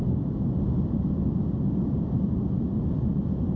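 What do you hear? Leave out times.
Steady cabin noise inside an Airbus A310-325 in flight: an even, low rumble of its Pratt & Whitney turbofan engines and the air rushing past the fuselage.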